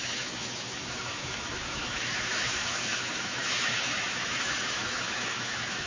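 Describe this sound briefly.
Marinated chicken pieces sizzling in a hot cast-iron grill pan, a steady frying hiss.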